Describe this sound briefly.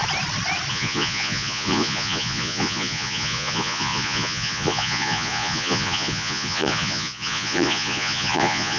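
Steady outdoor background hiss with many faint short animal chirps and a few soft knocks.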